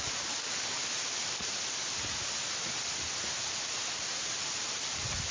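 Steady rush of flowing water, an even hiss, with a couple of faint clicks and a low rumble starting near the end.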